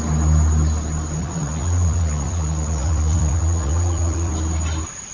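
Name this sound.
cricket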